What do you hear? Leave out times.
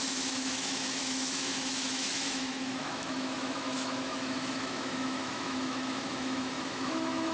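Wire-cut EDM machine running: a steady hum with several steady whining tones that switch on and off.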